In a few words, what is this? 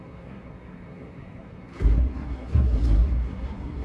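car engine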